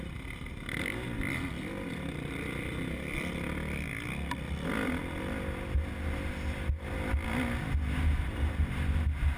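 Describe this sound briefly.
KTM 350 SX-F four-stroke single-cylinder motocross engine revving up and down as the bike is ridden through corners and straights.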